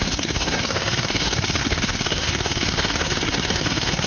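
Pneumatic impact wrench hammering rapidly and continuously on a tight main bearing cap bolt of a Cat C15 diesel engine, working it loose.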